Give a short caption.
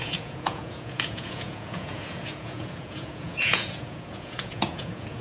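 Fresh broad bean (fava) pods being snapped and split open by hand: a string of irregular crisp snaps and clicks, with two or three brief squeaks.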